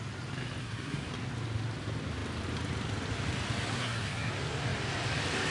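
Steady street traffic: motor vehicle engines running past with a low rumble, growing slightly louder and hissier toward the end.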